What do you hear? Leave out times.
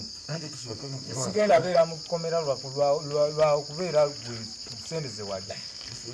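A steady, unbroken chorus of crickets.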